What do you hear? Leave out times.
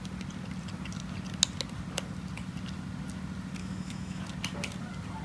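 Cat crunching dry kibble: sharp, irregular crackly clicks over a steady low hum.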